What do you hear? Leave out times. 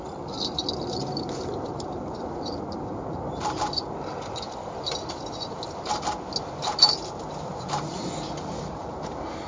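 Outdoor background: a steady low rumble, with scattered faint, high clicks and tinkles.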